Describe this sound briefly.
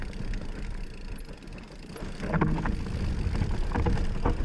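Mountain bike ridden fast downhill on a rough dirt and gravel trail: steady rushing wind on the camera microphone with tyre noise and frequent knocks and rattles from the bike over bumps.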